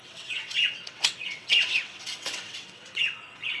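Caged birds chirping in short, repeated calls, with wing flutters and a few sharp clicks, the loudest about a second in.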